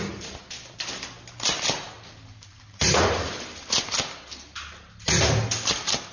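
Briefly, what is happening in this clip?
Golden Eagle M870 green-gas pump-action airsoft shotgun firing in its six-shot burst mode.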